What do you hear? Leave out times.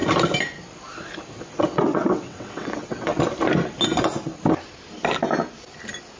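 Irregular metal clanks and clinks of hand tools on a rusty engine casing as it is taken apart, with wrenches and a long bar working at its bolts.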